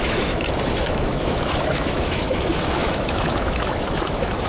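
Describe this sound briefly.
Steady rush of high river water with splashing from a hooked walleye thrashing at the surface.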